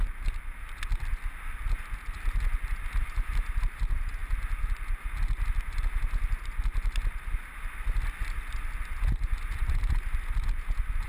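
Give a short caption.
Mountain bike rolling downhill over a bumpy grass trail: tyres swishing through the grass while the bike knocks and rattles over the bumps.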